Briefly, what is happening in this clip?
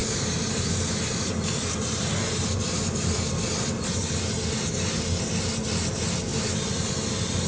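Gravity-feed airbrush spraying paint: a steady hiss of compressed air, with a steady low hum underneath.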